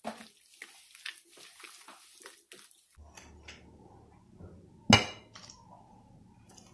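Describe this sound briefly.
Soft scraping and squelching of a spoon mixing chicken in a thick yogurt marinade in a glass bowl.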